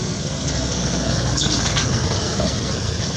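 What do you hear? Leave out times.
An engine running steadily at idle, a continuous low drone.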